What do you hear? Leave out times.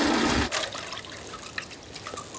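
A stream of water pouring into a galvanized metal watering can as it fills, a steady rushing splash with a hollow ring from the can.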